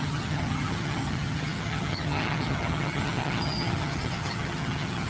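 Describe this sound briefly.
A heavy dump truck's diesel engine runs steadily as its raised tipper bed unloads rock and dirt. The load slides and tumbles out as a continuous rushing rumble over the engine.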